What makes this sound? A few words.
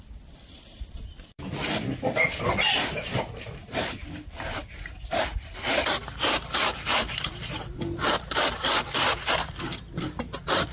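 scraping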